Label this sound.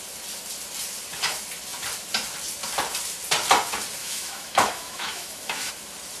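frying pan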